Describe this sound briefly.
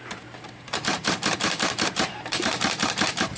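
Underwood manual typewriter being typed on.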